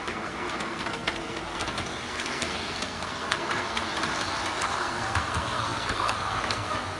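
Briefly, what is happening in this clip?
Model train running on sectional track: a steady small-motor whir with rapid clicking from the wheels on the rail joints.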